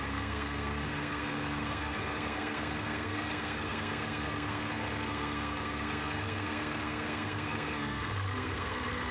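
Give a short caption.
John Deere tractor's diesel engine running while the tractor drives along, heard close up from the driver's seat. The engine note shifts pitch several times.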